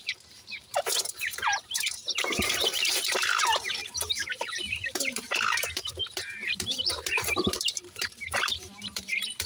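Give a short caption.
Francolin (teetar) chicks clucking and chirping softly, amid many sharp clicks and rustles as bark, dry leaves and gravel are shifted about in a metal basin.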